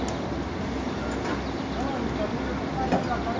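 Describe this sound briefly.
A crane's diesel engine running steadily with a low, even throb, under faint background voices.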